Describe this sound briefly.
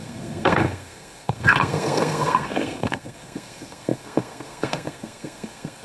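Handling noise from a clip-on microphone being fitted.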